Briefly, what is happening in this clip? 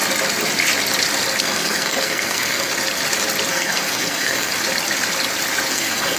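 Steady rain falling on wet ground, grass and a concrete cistern, an even hiss with scattered sharp ticks of drops landing close by.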